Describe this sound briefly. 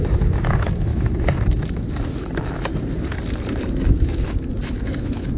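Wind rumbling on the microphone, with water lapping and splashing in small irregular slaps against the plastic kayak hull.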